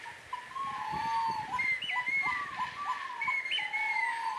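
A handheld whistle blown through cupped hands, playing sliding whistled notes that rise and drop in short repeated, bird-like calls.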